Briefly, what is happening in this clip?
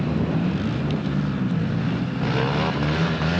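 Snowmobile engines running and revving as the sleds ride past, their pitch climbing and falling again and again.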